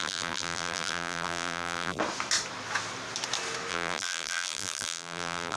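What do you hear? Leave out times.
Hand ratchet wrench clicking in irregular runs as bolts are worked.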